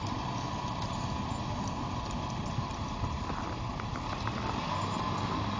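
Farm tractor and pickup truck engines running steadily under load as the tractor pulls the stuck pickup out of a snow drift, with a faint steady high whine and a few small clicks past the middle.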